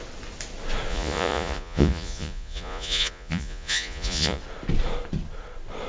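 Irregular knocks and thuds in a small room, mixed with rustling, starting about half a second in; the heaviest thuds come about one and a half and four and a half seconds in.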